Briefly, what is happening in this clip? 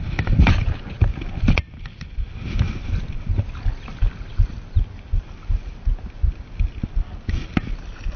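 Creek water running over a riffle, with irregular wind buffeting on the microphone and a few sharp knocks.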